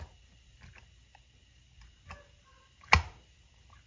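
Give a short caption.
Hand tools working on a Weber 44 IDF carburetor while its parts are tightened: scattered light metallic clicks and taps.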